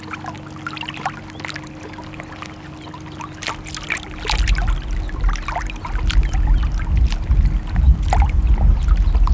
São Miguel-Azores-Portugal, 7 Cidades lake, water movements on stairs
2 November, ~13:00